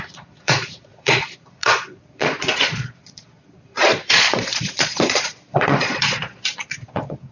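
Cardboard box of hockey cards being handled and opened by hand: a run of short crackles, knocks and rustles, busiest about halfway through.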